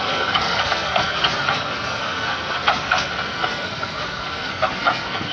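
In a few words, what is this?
steam train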